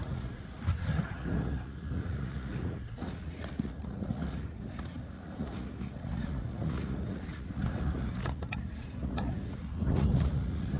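100 mm inline skate wheels rolling over pavement: a steady low rumble with scattered sharp knocks of the skates on the ground, louder near the end.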